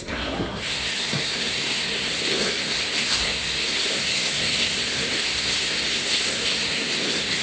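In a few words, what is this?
water faucet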